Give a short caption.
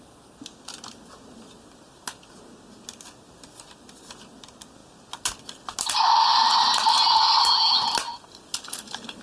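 Hard plastic parts of a Bandai DX Deka Wing Robo transforming robot toy clicking, clacking and snapping as it is handled and folded apart.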